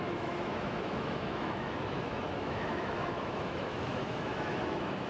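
Steady rumbling noise of a Tohoku Shinkansen train at a station platform, holding an even level throughout.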